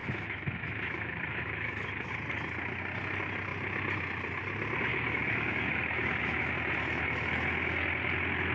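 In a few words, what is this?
tractor engine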